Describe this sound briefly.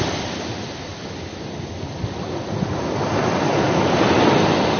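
Sea surf breaking and washing up on a beach in slow swells.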